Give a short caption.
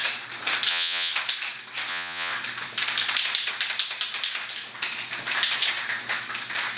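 Aerosol spray-paint can spraying a hissing, sputtering jet in quick successive bursts.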